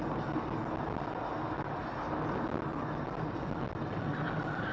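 Steady engine and road noise heard inside a moving car's cabin, even throughout with no sudden sounds.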